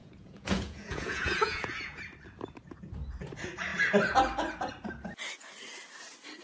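A man laughing in two main bouts, then a cut to a quieter stretch of faint room noise near the end.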